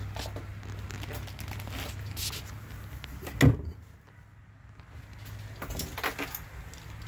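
A motorhome bedroom drawer shut with a single sharp knock about three and a half seconds in. Lighter clicks and rattles come before and after it, over a steady low hum.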